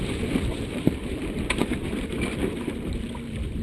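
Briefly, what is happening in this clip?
Wind buffeting the microphone and water rushing along the hull of a small sailing yacht under way.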